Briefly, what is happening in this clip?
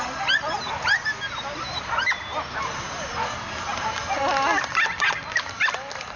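A dog barking repeatedly in short, high barks, over people's voices.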